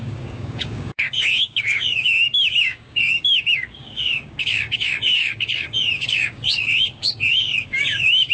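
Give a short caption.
Chinese hwamei (Garrulax canorus) singing: long, loud runs of rapid, varied sweeping notes.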